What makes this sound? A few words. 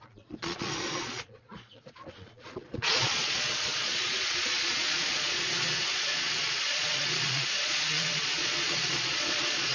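drill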